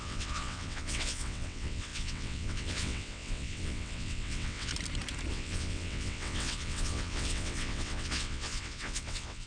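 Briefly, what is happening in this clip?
Mountain bike descending a dirt singletrack at speed: steady wind rumble on the on-bike camera's microphone, with tyres on dirt and the frame and components clattering and rattling over roots and bumps.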